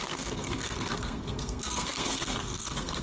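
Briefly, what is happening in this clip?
Close-up eating sounds in a small room.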